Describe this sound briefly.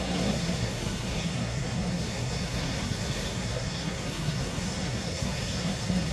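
Ambulance helicopter running on the ground at idle, a steady low drone of its turbine engine and turning rotor that holds even throughout.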